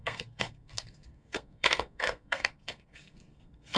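Tarot cards being shuffled and handled, an irregular run of crisp card clicks and slaps, the loudest just before the end.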